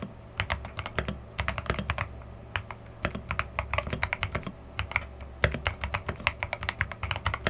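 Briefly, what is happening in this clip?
Continuous fast typing on a foam-modded Rakk Pirah mechanical keyboard with lubed Akko Jelly Black linear switches and XDA keycaps, giving a deep, thocky keystroke sound.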